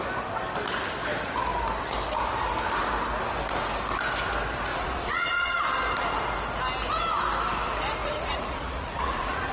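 Pickleball rally: a few sharp pops of paddles hitting the plastic ball, with a couple of short shoe squeaks on the court surface about five and a half and seven and a half seconds in, over steady crowd chatter in a large hall.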